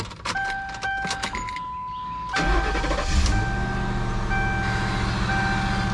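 Ford Crown Victoria Police Interceptor's 4.6-litre V8 being started: key clicks and repeating dashboard warning chimes, then the starter cranks briefly about two seconds in and the engine catches and settles into a steady idle. It is the first start after the battery was disconnected and reconnected to reset the engine computer.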